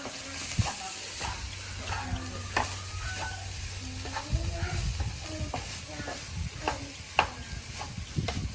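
Fried rice sizzling and crackling in a frying pan on a portable gas stove, with many short clicks and a few faint chirps.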